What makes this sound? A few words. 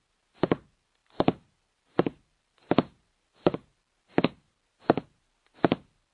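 thud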